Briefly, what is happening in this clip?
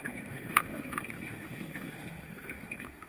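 Scuba breathing heard underwater.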